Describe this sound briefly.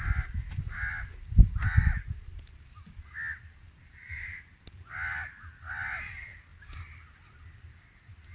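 Crows cawing over and over, many short calls from several birds, some overlapping.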